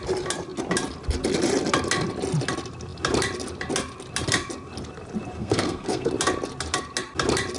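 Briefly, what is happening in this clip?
Steam radiator air vent inside a recessed convector cabinet, hissing and spitting water.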